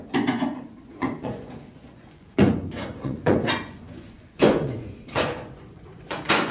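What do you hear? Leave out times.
Sharp metal knocks on the steel floor pan around the freshly tack-welded accelerator pedal mount, a dozen or so at uneven intervals, each ringing briefly.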